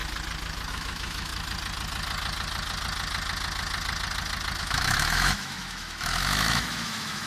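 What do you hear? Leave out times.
Ursus C-360 tractor's four-cylinder diesel engine, a freshly overhauled replacement, idling steadily with its low knocking beat.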